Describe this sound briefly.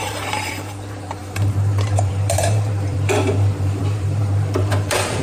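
Aluminium moka pot being handled and set down on a gas stove: a series of sharp metal clinks and knocks, with a short scraping stretch among them, over a steady low hum.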